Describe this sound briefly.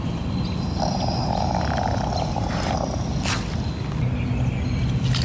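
A low, continuous growling rumble, a voice imitating a dinosaur, with a few light knocks.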